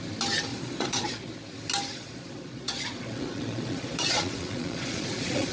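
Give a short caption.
Pork belly cubes sizzling in a stainless steel pan while being stirred.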